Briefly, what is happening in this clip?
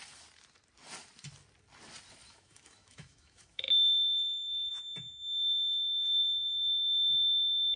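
A few soft scraping or rustling strokes.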